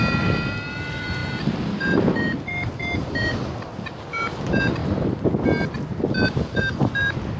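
Paragliding variometer beeping. A long steady tone, falling slightly in pitch, lasts for about the first second and a half. Short beeps at shifting pitches follow, about two to three a second, the kind a vario gives in lift. Under the beeps, wind gusts against the microphone.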